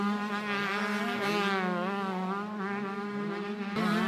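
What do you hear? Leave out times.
125cc two-stroke motocross bikes running hard at high revs in deep sand, several at once, their pitch rising and dipping as the riders work the throttle and shift.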